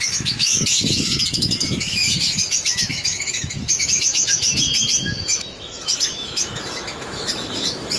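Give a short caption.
Many small caged birds chirping and twittering continuously in an aviary, a dense chorus of short, high calls.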